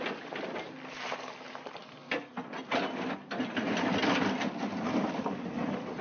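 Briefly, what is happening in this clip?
Steel excavator bucket raking through a pile of broken rock: stones clattering, knocking and grinding against the bucket and each other in irregular bursts, over a steady low hum from the machine.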